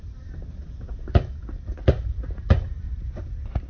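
Footsteps on a hard store floor: a handful of sharp knocks about two-thirds of a second apart over a low, steady background hum.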